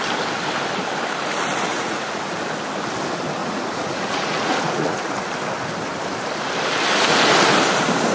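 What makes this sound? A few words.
ocean waves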